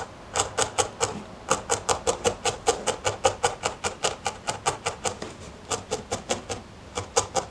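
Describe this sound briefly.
Felting needle stabbing wool into a foam felting mat.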